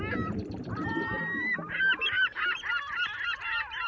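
A flock of birds calling: many short honking calls, rising and falling in pitch and overlapping one another, over a low rushing noise that fades out about halfway through.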